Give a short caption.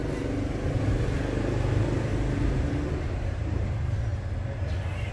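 Electric Traxxas TRX-6 rock crawler driving: a steady low rumble of motor and drivetrain.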